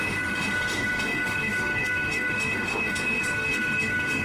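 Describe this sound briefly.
Freight cars rolling past, their wheels clacking and rumbling over the rails, while the crossing bell rings steadily with the signals active.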